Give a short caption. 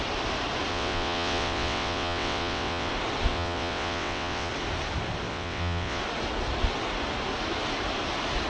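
A big heap of burning matches, the flames giving a steady rushing noise, with wind buffeting the microphone in gusts.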